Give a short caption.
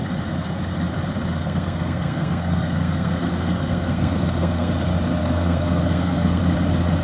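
Kubota DC-93 rice combine harvester running steadily as it cuts and threshes rice: a low, even engine drone.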